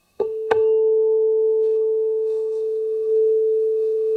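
A 440 Hz tuning fork on a wooden resonator box, struck twice in quick succession with a rubber mallet, then ringing with a steady pure tone; a brief higher ping dies away just after the strikes. It is being excited to set a matching 440 Hz fork resonating in sympathy.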